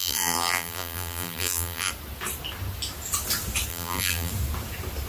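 Metal spoons clinking against bowls while eating: two sharp clinks near the start, then scattered lighter taps.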